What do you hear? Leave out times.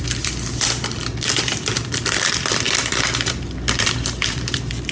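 Paper and card perfume packaging being handled and unwrapped: crinkling and rustling with several sharp snaps.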